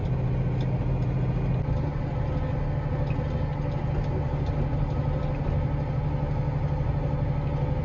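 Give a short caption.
Case IH Magnum 7230 tractor's diesel engine running steadily, heard from inside the closed cab: a constant low hum.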